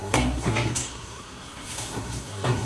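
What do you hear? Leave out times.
Double-die paper plate machine running, its dies pressing and releasing in repeated strokes.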